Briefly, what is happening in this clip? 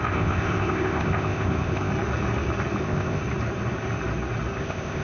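Stainless steel pot of vegetables and shrimp boiling hard on a gas burner, a steady low rushing noise with no breaks.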